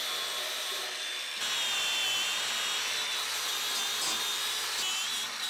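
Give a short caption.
Cordless grinder with a wire cup brush scouring surface rust off a steel brake booster.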